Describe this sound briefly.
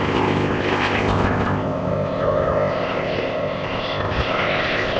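Single-engine piston propeller aircraft flying past at an air display.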